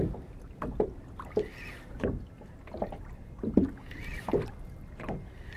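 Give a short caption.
Water slapping against the hull of a small anchored boat.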